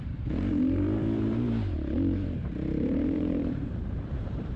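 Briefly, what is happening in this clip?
Motocross bike engine revving up and down as the throttle opens and closes, over a steady rush of wind and track noise.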